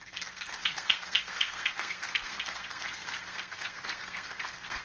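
Audience applauding: dense clapping that swells up over the first half second and then holds steady.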